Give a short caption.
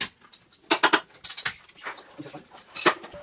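A flat-blade screwdriver scraping and clicking against a CV axle's joint and rubber boot as the boot is pried off: a run of short, irregular scrapes and clicks.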